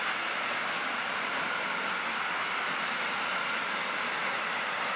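A freight train of tank wagons rolling past close by, with the loud, steady noise of steel wheels running on the rails.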